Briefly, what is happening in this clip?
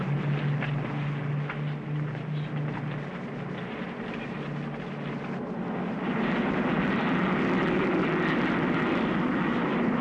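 Propeller airliner engines droning.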